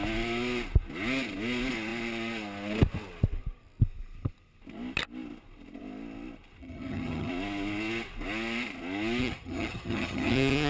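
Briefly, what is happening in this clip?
Enduro dirt-bike engines revving hard, the pitch rising and falling again and again.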